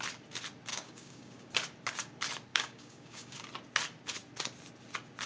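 A tarot deck being shuffled by hand: a string of sharp, irregularly spaced card clicks and slaps.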